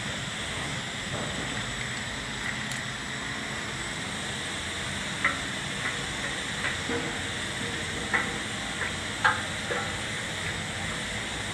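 A tractor wiring harness and its plastic plug connectors being handled, giving several short clicks between about five and a half and nine and a half seconds in, over a steady background hiss.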